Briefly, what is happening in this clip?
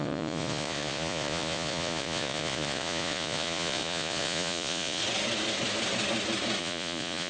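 A heavy vintage lorry's engine running as it drives by, its pitch rising and falling with the revs.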